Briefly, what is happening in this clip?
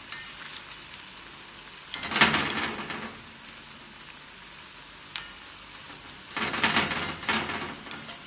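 Methi pakoda, gram-flour fritters, deep-frying in hot oil in a cast-iron kadai, sizzling in surges as a steel spoon turns them over. There are sharp clinks of the spoon against the pan.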